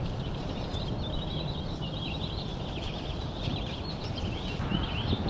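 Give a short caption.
Outdoor garden ambience: birds chirping continuously over a steady low background rumble.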